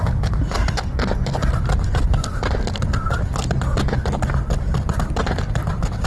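Rapid, light footsteps of trainers on a rubberised athletics track as a runner steps quickly through an agility ladder: a fast, uneven patter of short foot strikes, several a second, over a steady low rumble.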